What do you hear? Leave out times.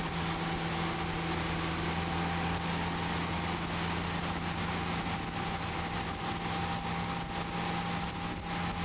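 Tow boat's engine running steadily at towing speed, its pitch almost unchanged, under a constant rushing hiss of water and wind.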